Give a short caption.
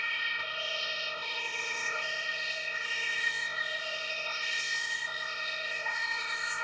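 German fire engine's two-tone siren (Martinshorn) sounding steadily.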